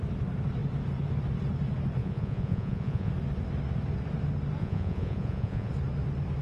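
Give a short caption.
Large American cars, vans and SUVs rolling slowly past in a line, their engines running at low revs with a steady low hum.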